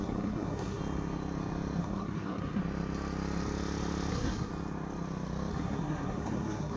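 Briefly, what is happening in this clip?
Small petrol mini tiller running steadily under load as its tines work the soil of a grassy path.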